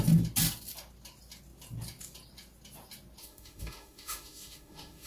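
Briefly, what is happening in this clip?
A metal bowl of seeds handled and set down on the worktop.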